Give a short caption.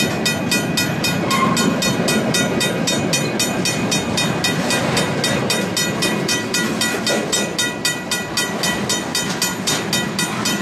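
RACO mechanical crossing bell ringing with rapid, even strokes, over the steady rumble of a freight train's covered hopper cars rolling past on the rails.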